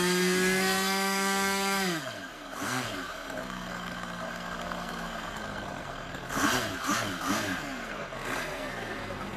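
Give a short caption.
Small single-cylinder engine of an RC model airplane running on the ground. It is throttled up slowly.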